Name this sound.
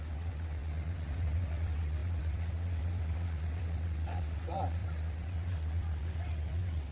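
rumble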